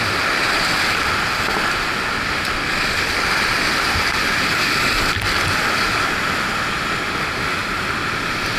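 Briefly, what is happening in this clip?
Whitewater river rushing and splashing around a kayak.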